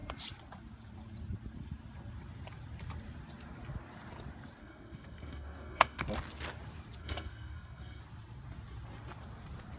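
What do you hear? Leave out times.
Handling noise close to the microphone while a plastic composite water meter is worked loose from its fitting: clothing rustling and scattered small clicks over a low rumble.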